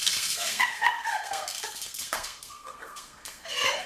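A beagle running around on a slick hardwood floor, its claws clicking and scrabbling. It gives excited yelping whines about half a second in and again near the end.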